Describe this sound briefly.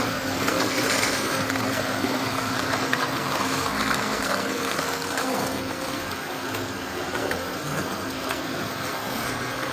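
Small electric motors and gearboxes of radio-controlled construction models whirring steadily, with a few short clicks and knocks.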